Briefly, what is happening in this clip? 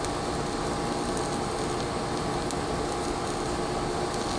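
TIG welding arc at about 165 amps on a steel plate, fed with 1/8-inch filler rod: a steady hiss with a faint hum under it. This is a fill pass building up a ground-out repair groove over undercut and slag inclusions.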